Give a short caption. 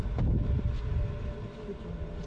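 Wind buffeting the microphone as a rough, uneven low rumble, with a few sharp knocks and clicks.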